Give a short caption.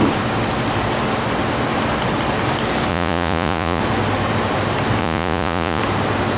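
Paper strip being wound onto a slotted quilling pen.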